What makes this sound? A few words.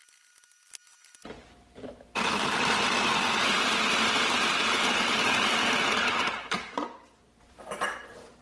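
food processor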